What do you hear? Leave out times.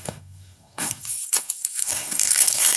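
Foil wrapper of a Topps Gallery baseball card pack being torn open and crinkled.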